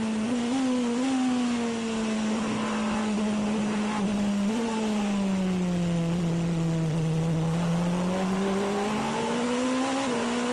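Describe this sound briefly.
Toyota TS040 Hybrid LMP1 prototype's V8 engine at racing speed, heard onboard over steady wind and road noise.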